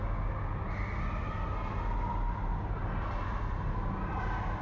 Lörick, Düsseldorf, Deutschland - Düsseldorf, GGS Lörick, gym hall
Inside the gym hall of an elementary school during a school break. The sound of the childrens voices reverbing in the empty space with the soft humming of the ventilation and some clicks from the neon lights. To the end some distant attacks at the window and wooden door and the ringing of the gym's door bell.
This recording is part of the intermedia sound art exhibition project - sonic states
soundmap nrw -topographic field recordings, social ambiences and art places